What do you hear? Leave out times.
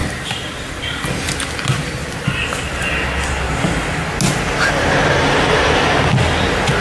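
Plastic clicks and scraping as the back battery cover of an Aspera F28 flip phone is pried off by hand with a plastic pick. A handful of sharp clicks are spread through.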